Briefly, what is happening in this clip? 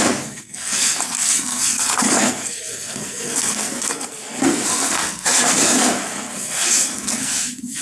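Hands crumbling and dropping handfuls of dry, gritty dirt in a container: a crunching, sifting rustle of soil grains that swells and fades in irregular surges.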